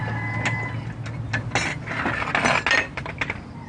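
Several metallic clinks and scrapes of a steel L-shaped lug wrench being fitted onto the lug nuts of a car's alloy wheel, loudest about one and a half to two and a half seconds in.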